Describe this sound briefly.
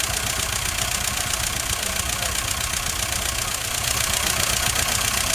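Tractor diesel engine running steadily under the load of a tractor-mounted backhoe digging sand.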